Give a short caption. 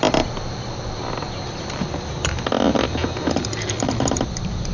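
Johnson Century spincast reel being cranked on retrieves, its gears giving long runs of fine, rapid clicks.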